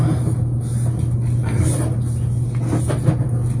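Sewer inspection camera being pulled back through the pipe on its push cable, with scattered knocks and rubbing over a steady low hum.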